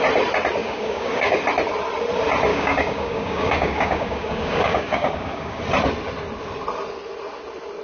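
NS VIRM double-deck electric train passing close by, its wheels clacking in pairs about once a second over a steady running hum, fading over the last two seconds as the end of the train goes past.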